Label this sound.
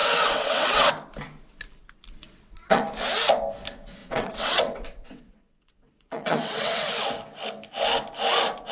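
cordless ratchet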